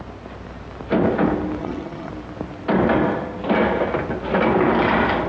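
Clunks of a car being handled: four or five heavy knocks a second or so apart, the last drawn out with a scrape, like the doors or bonnet of a car being worked at a filling station.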